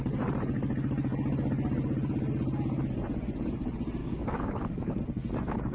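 Motorcycle engine running steadily while riding, its note easing a little about halfway through.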